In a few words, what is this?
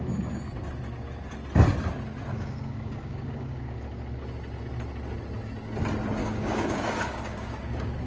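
garbage truck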